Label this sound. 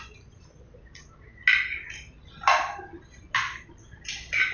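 handling noise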